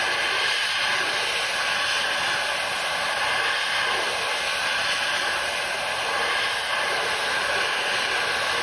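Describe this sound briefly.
Gravity-feed airbrush spraying black paint in a steady hiss of air.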